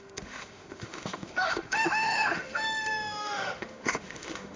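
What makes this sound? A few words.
rooster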